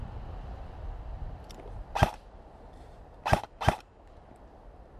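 Airsoft rifle firing four single shots as sharp cracks close to the microphone: one, then a quick pair about a second later, then one more near the end.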